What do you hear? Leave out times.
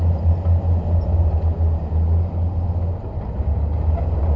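Heavy diesel earthmoving machinery running steadily under load, a low engine drone with a rougher rumble above it that wavers slightly but never stops.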